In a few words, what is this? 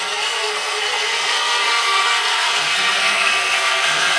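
robot arm motor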